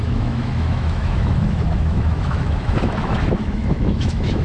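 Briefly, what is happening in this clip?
Wind buffeting the microphone over the wash of waves against a small offshore fishing boat, a steady low rumble with a few brief louder splashes.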